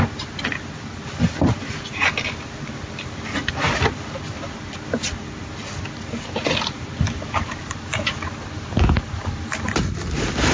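Kittens scuffling in and against a cardboard box: irregular light thumps, scratches and cardboard rustles.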